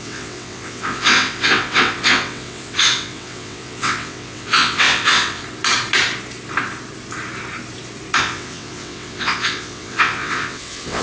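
Metal utensil mashing avocado and stirring guacamole in a bowl: irregular clicks and scrapes against the bowl, coming in quick clusters and thinning out toward the end.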